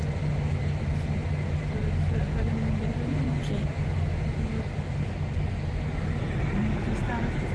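Steady low rumble of a car's engine and road noise heard from inside the cabin.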